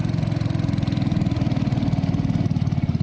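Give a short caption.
Engine of a small wooden river motorboat running steadily, heard from aboard.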